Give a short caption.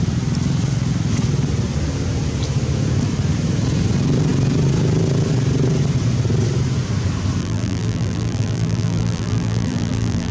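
A steady low rumble.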